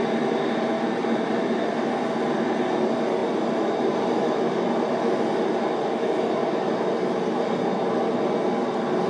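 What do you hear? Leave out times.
Steady, unbroken rumbling noise with a constant hum running through it, like a vehicle or traffic running.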